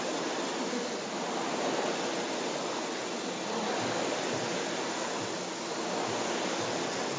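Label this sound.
rowing machine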